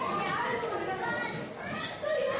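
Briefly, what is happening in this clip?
Audience chatter: many overlapping voices, children's high voices among them, with no one voice clear.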